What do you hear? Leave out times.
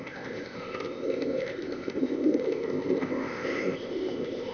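Domestic pigeons cooing in a loft: a steady run of overlapping rising-and-falling coos.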